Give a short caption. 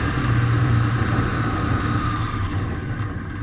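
Zenair CH 701 light aircraft's engine and propeller running steadily on the ground.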